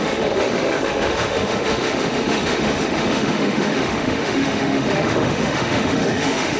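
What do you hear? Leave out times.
Heritage steam-hauled passenger train under way, heard from an open carriage window: a steady rumble and rush of the carriage running on the track, with wheels clattering over rail joints and points.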